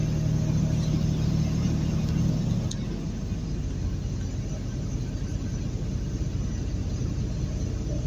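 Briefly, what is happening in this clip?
Truck engine droning steadily inside the cab while it pulls up a grade, over tyre and road noise.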